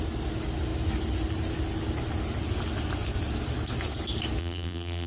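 Rolled flour-tortilla burritos frying in shallow canola oil in a pan: a steady sizzle of bubbling oil, with a few faint crackles from about three seconds in.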